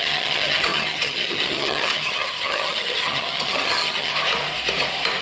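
Chopped garlic and onion frying in oil in an aluminium pot, a steady sizzle as they brown, with a metal spoon stirring and clicking sharply against the pot a few times.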